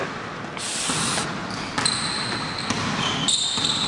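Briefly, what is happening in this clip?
Basketball shoes squeaking on the gym's court floor during play.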